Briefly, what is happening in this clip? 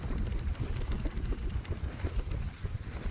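Wind buffeting an action camera's microphone as a mountain bike descends a rough, muddy trail at speed, with a dense run of knocks and rattles from the tyres and bike over the bumpy ground.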